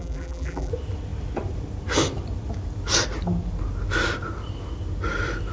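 A man sniffling while crying, four short faint sniffs about a second apart.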